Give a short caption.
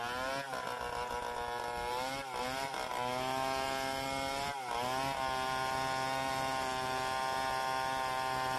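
Two-stroke chainsaw ripping lengthwise through a mahogany log in a freehand milling cut.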